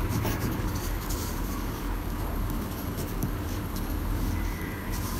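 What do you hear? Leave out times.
Pen scratching faintly across paper in quick irregular strokes as cursive handwriting is written.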